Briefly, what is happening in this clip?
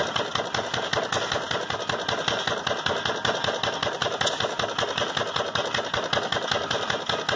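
Antique gas engines running in turn.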